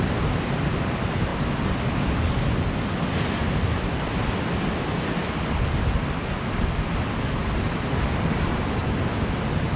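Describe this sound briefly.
Steady rush of ocean surf breaking and washing over shoreline rocks, with wind on the microphone.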